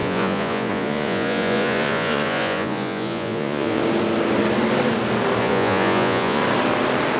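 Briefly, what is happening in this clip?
Several cruiser-class dirt-track stock cars racing together, their engines overlapping in a steady drone whose pitch shifts as the cars accelerate and back off.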